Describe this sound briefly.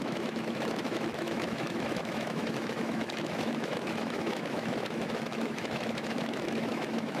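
Gyrocopter in flight: steady engine drone mixed with wind rushing over the microphone.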